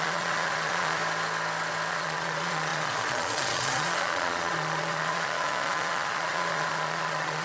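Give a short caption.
Briggs & Stratton opposed-twin engine of a Craftsman LT1000 lawn tractor running steadily at about middle throttle with the choke off, on a freshly fitted 4-screw Nikki carburetor.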